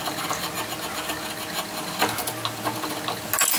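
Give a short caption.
Carving chisel paring basswood by hand.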